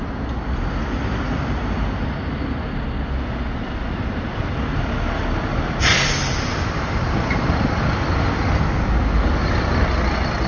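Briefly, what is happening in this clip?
A double-decker bus in city traffic.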